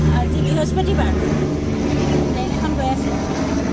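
A woman talking, with a steady low hum underneath.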